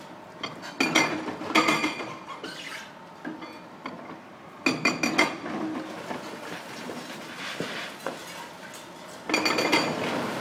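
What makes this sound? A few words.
demolition machinery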